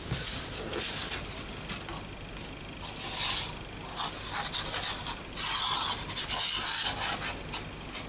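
Sheets of cardstock being handled on a work surface: paper rubbing and sliding in short, irregular bursts, busiest in the second half.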